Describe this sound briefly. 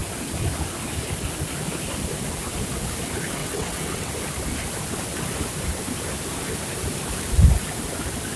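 Waterfall pouring down a rock face into a pool: a steady, even rush of falling water.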